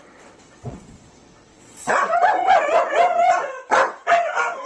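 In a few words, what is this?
dog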